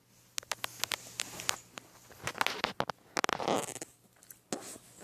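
Scattered sharp ticks and rustling as a small dog moves right up against the phone, with a louder rubbing burst about three seconds in.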